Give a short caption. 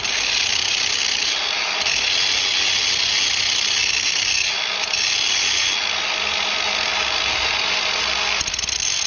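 Electric angle grinder grinding rusty, cracked steel, cleaning the crack back to bare metal before welding. It runs continuously, with a high grinding sound whose tone shifts briefly several times as the disc's bite on the metal changes.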